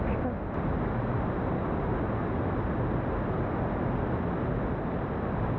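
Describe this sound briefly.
Rushing water of a rain-swollen canyon creek, a loud steady rush with no break.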